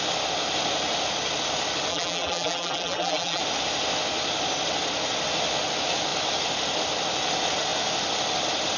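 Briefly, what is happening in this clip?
Heavy rotator wrecker's diesel engine running steadily, driving the boom hydraulics while the boom lifts and rolls a loaded tanker trailer.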